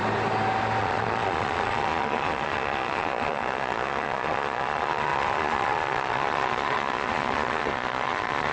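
Tokyu 5050 series electric train running: steady rail and running noise with the traction motors' whine climbing slowly in pitch.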